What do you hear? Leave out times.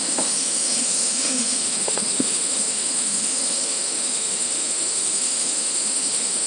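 Steady high-pitched insect chorus, a continuous trill.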